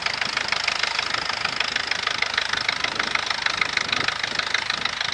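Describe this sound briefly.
McCormick B-275 tractor's diesel engine running with a steady clatter as it works with the plough.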